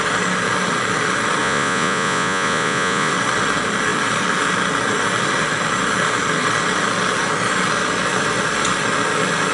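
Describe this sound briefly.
Handheld gas welding torch fed from a gas canister, its flame burning steadily on a copper-to-iron refrigerator compressor pipe joint, heating it for brazing.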